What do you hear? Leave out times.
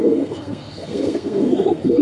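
Domestic pigeons cooing.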